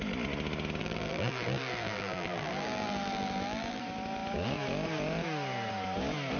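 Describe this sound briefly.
Stihl MS 500i chainsaw running hard.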